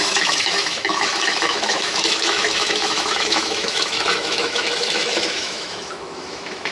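Gasoline being poured into the old truck's fuel canister, a steady pour that tapers off about five and a half seconds in.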